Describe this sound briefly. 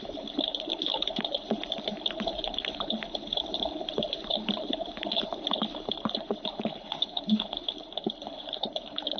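Creek water heard through a submerged camera.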